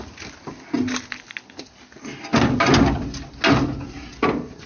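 Heavy metal clunks and knocks, about four of them with the loudest around the middle, as a Wisconsin V465D engine is shifted by hand on its mount on a wood chipper frame.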